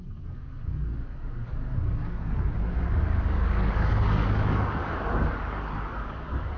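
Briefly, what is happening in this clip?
Street traffic: a motor vehicle passing close by.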